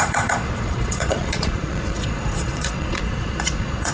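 A metal spoon tapping and clinking against a stainless steel bowl: a quick run of four or five sharp clinks at the start, then single light clicks every second or so.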